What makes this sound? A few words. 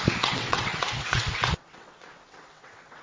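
applause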